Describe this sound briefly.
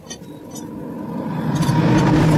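A motor vehicle passing by.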